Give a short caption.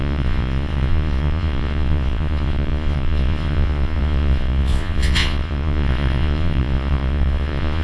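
Steady low rumble of the Great Lakes freighter MV Joseph L. Block under way in heavy seas, engine and hull vibration with a rushing noise.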